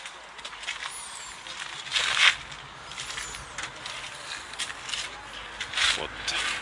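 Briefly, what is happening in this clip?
Open-air background of people talking at a distance.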